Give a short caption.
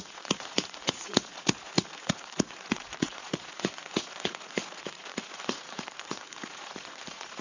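Steady rain falling on an umbrella overhead.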